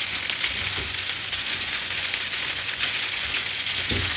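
Chicken wings and diced potatoes sizzling steadily in hot oil in a non-stick frying pan, with a silicone spatula stirring them and giving a couple of soft knocks against the pan.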